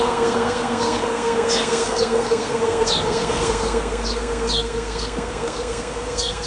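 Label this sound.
insect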